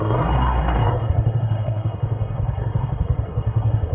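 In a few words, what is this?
motorcycle engine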